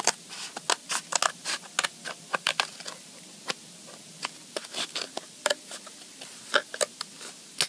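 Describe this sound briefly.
Scissors snipping through a cardboard-and-plastic blister pack in irregular sharp snips and crackles.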